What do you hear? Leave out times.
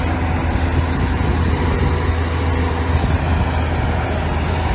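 Bulldozer's diesel engine running steadily under load, with mechanical clatter from the machine.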